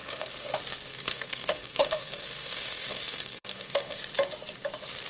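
Sliced shallots sizzling in hot vegetable oil in a non-stick pot as they fry to golden, stirred with wooden chopsticks that click and scrape against the pot now and then.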